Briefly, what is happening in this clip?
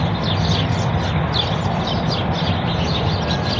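Many small birds chirping and twittering together in a dense, continuous chorus, over a steady low hum.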